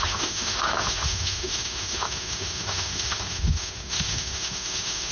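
Garden hose spraying water onto a patio: a steady hissing, spattering spray with a low thump about three and a half seconds in, cutting off suddenly at the end.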